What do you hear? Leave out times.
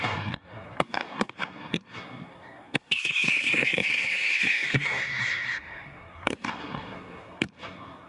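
Fireworks going off: a rapid run of sharp bangs and crackles from shells and ground-launched effects.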